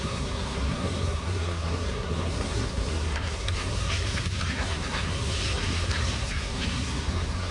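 Noodles sizzling in a large wok as they are stir-fried with a metal spatula, with scattered clicks and scrapes of the spatula against the pan, more of them after a few seconds. A steady low rumble runs underneath.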